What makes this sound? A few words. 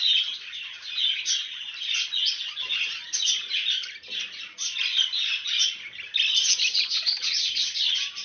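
budgerigar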